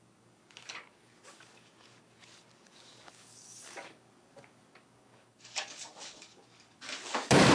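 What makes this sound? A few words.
gunshot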